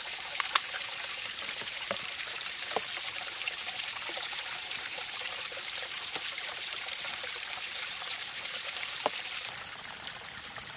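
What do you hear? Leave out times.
A stream trickling steadily.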